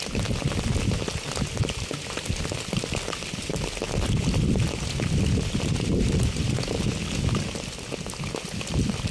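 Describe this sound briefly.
Rain falling on a wet path and puddle strewn with fallen leaves: a steady patter of many small drops and splashes.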